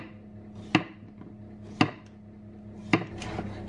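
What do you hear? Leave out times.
Kitchen knife cutting cucumber on a chopping board.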